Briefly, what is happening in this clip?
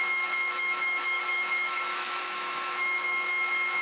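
Table-mounted router spinning a small abrasive sanding drum with a quiet, steady whine over a light hiss, as a wooden toy wheel is pressed against the drum to sand it. Some upper tones of the whine drop out briefly a few times, and a few faint clicks sound.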